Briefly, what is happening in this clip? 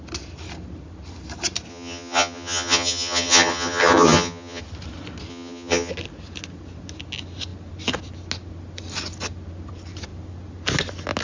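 Plastic tub lid being worked open.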